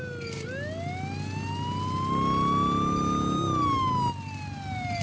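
Police motorcycle siren wailing: one slow rise in pitch to a peak a little over halfway through, then a long fall. A low drone runs underneath, grows louder in the middle and drops away about four seconds in.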